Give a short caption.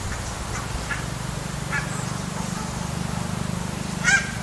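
Geese calling: a few short, scattered honks.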